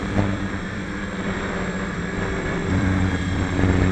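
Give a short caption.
Small RC model airplane's motor and propeller, slowed down: a low droning hum that swells and fades several times over a steady rush of wind noise on the onboard camera's microphone.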